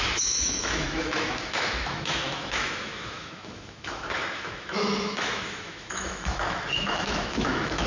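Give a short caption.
A table tennis ball clicking off the bats and the table through serves and rallies in a large hall.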